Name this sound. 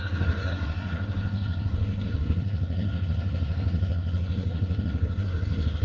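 diesel locomotive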